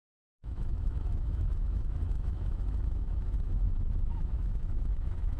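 Moving car's engine and road noise as picked up by a dashcam, a steady low rumble that starts abruptly under half a second in.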